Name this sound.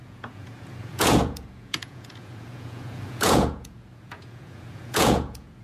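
pistol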